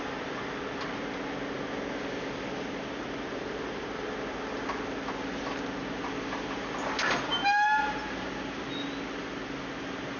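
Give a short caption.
Plasser & Theurer 08-32U multiple tie tamper's diesel engine running steadily, a constant mechanical hum.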